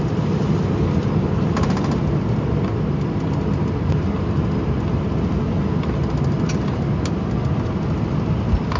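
Scania plow truck's diesel engine running steadily under load in ninth gear while plowing light snow, heard from inside the cab as a low, even rumble. A few short faint ticks come through at intervals.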